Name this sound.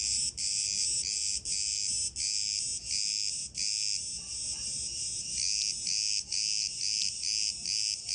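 cicada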